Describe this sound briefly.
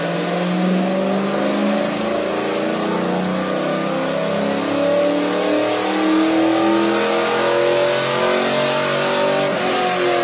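Chevrolet Camaro Z28's LS V8 running on a chassis dyno.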